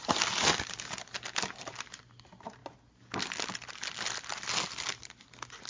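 Crinkling and rustling of a thin black plastic blind-box bag as it is handled and cut open with scissors. There is a quieter break of about a second near the middle.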